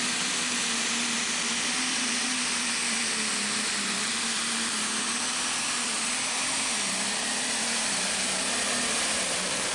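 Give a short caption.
Pro Stock pulling tractor's turbocharged diesel engine running flat out under load as it drags the sled.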